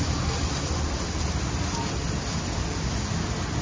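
Steady sizzling hiss of food frying at a hamburger stall, over a low traffic rumble.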